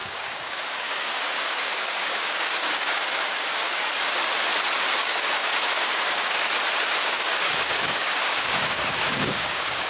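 Steady rushing of a snowmelt mountain stream, an even hiss of water that swells slightly through the middle, with a few soft low thumps near the end.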